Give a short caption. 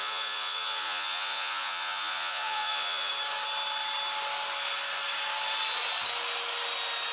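Electric plunge router running and cutting a circular groove in plywood: a steady motor whine mixed with the bit chewing through the wood.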